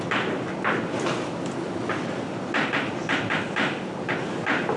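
Chalk writing on a blackboard: about a dozen short, irregular taps and scratches as symbols are written.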